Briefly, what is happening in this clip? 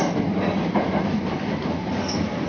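Sanyo Electric Railway 5000 series train heard from inside a trailer car.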